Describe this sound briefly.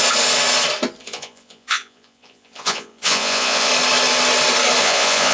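Milling machine spindle running as twist drills cut into an aluminium block, a steady machine noise with one faint even hum underneath.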